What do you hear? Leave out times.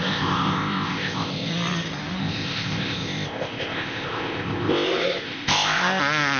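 Factory 300cc Husqvarna TC300 two-stroke motocross bike being ridden hard on the track, its engine pitch rising and falling again and again with the throttle. The sound jumps abruptly a few times as one clip cuts to the next.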